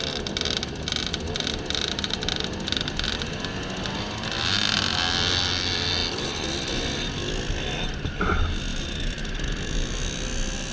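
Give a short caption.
Several small moped engines idling in a queue, ticking rapidly, with their pitch wavering up and down as riders blip the throttles.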